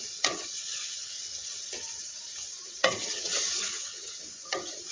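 Chicken pieces frying with garlic in oil in a metal pot, a soft sizzle, while a spatula stirs them. The spatula knocks against the pot about four times, loudest about three seconds in.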